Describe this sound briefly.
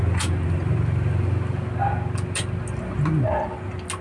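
A motor vehicle's engine rumbles low.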